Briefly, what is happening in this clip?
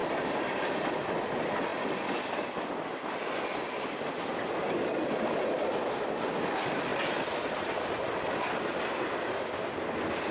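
Freight cars rolling steadily past at close range. Covered hoppers, flatcars and tank cars go by, and their steel wheels keep up a continuous running noise on the rails.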